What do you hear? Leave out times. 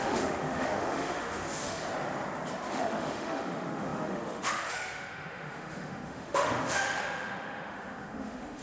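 Skateboard wheels rolling over a smooth concrete floor, with several sharp clacks of the board striking the concrete.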